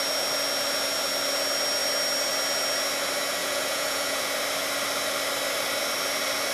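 Handheld embossing heat tool blowing hot air steadily onto a small paper piece held in tweezers, its fan noise carrying a thin, steady high whine.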